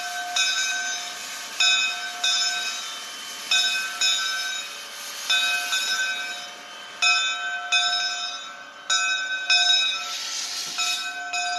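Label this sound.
locomotive bell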